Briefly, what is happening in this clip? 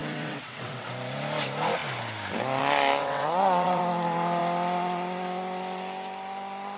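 A rally car on a special stage approaches at speed, its engine note rising and dropping again and again as it comes closer.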